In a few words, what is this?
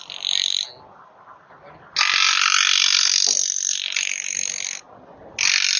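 pneumatic graver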